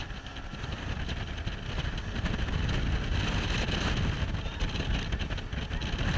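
Loud wind buffeting on the microphone with rushing water and spray as an inflatable boat runs fast through choppy water.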